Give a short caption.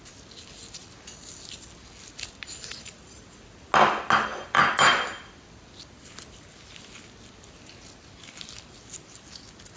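Glitter slime being pulled out of a plastic mold and squeezed by hand: faint sticky crackles and clicks.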